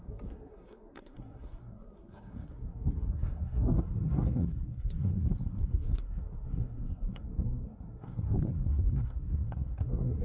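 Footsteps crunching on a rough lava-rock trail, with wind rumbling on the microphone that grows much louder about three seconds in.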